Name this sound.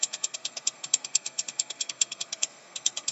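computer mouse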